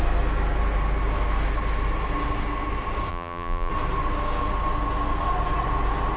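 Delhi Metro train running, heard from inside the car: a steady low rumble with a whine held at one pitch, easing slightly as the train slows into a station.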